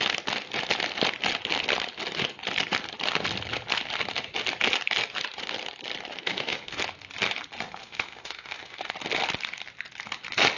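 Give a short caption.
Foil-lined plastic wrapper of a mini Oreo pack crinkling as it is handled and opened.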